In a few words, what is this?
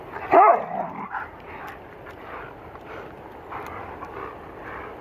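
dog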